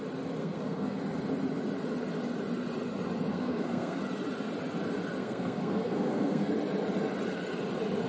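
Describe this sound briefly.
Passenger coaches of an EP09-hauled train passing at speed, a continuous noise of wheels running on the rails.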